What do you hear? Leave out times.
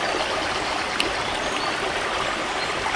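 Shallow, rocky woodland river flowing: a steady, even rush of running water.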